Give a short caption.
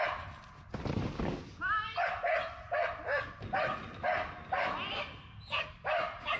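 A dog barking excitedly in fast runs of short, high barks.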